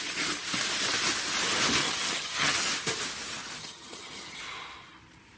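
Bubble wrap crinkling and crackling as it is pulled and peeled off a plastic-bagged comic book by hand, a busy run of small crackles that fades away in the last second or two.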